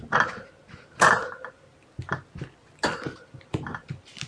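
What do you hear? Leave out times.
Cats at play on a carpeted floor: scattered short scuffles, knocks and rustles of paws and toys.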